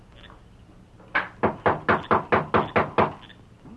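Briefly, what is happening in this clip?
Knocking on a door.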